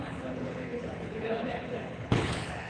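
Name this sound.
heavy bag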